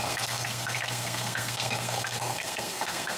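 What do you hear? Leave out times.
Food frying in hot oil.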